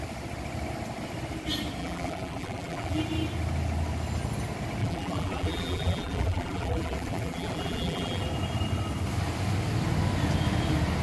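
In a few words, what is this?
traffic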